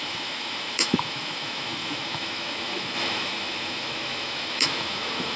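Two sharp computer mouse clicks, one about a second in and one near the end, over near silence.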